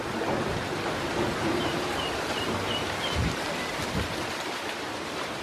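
Ducklings dabbling and splashing at feed in a shallow basin of water, a steady wet patter, with a quick run of about five faint high peeps about one and a half seconds in and two dull thumps a little after the middle.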